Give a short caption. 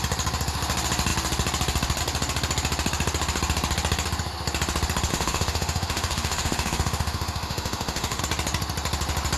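Single-cylinder diesel engine of a two-wheel power tiller running with a fast, even chugging while it hauls a trailer loaded with bricks. The chugging drops back briefly a few times.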